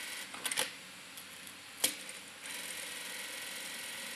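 Industrial single-needle lockstitch sewing machine running and stitching fabric with a steady mechanical hum, broken by several sharp clicks; the loudest click comes about two seconds in, after which the machine runs more quietly for a moment before its hum picks up again.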